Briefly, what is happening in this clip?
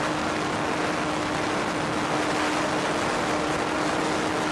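Radio-controlled Ju-87B Stuka model heard from its onboard camera in flight at full throttle.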